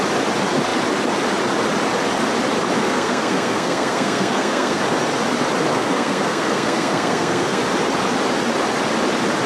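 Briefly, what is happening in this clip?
Steady rush of flowing water, even and unbroken, with a faint thin high tone held above it.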